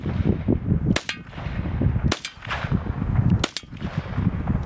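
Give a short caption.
Ruger LC Carbine in 5.7x28 mm fired at a steady pace.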